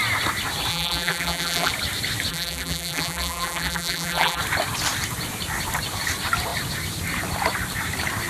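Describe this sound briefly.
Outdoor pond-side ambience of birds calling and chirping, with many short calls and a few brief gliding ones, over a low steady background rumble.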